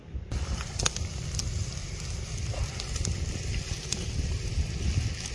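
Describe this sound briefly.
Pork slices sizzling on a hot mookata domed grill pan.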